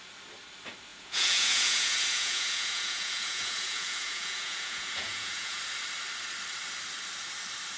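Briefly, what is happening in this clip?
BR Standard tank steam locomotive letting off steam.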